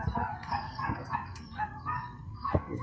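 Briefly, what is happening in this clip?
Chickens clucking and calling in a run of short, repeated notes.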